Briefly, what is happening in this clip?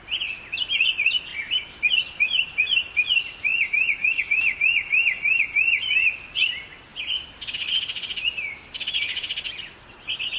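Northern mockingbird singing: a long run of varied phrases, each repeated several times in quick succession before it switches to a new one.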